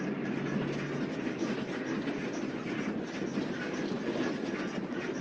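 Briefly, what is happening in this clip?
Steady rumble and rattle of a moving road vehicle heard from inside its cabin while it drives through traffic.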